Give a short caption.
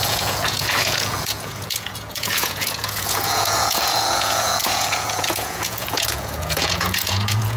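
Battery-powered treat ball rolling and knocking about on a concrete path as a dog noses it along: hard plastic clicks and clatters, with dry treats rattling inside.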